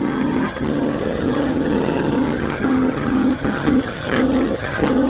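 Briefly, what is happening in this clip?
KTM 300 EXC TPI single-cylinder two-stroke enduro engine being ridden off-road, its pitch rising and falling over and over with the throttle. Occasional short knocks come from the bike over rough ground.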